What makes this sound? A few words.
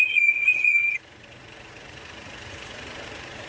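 whistle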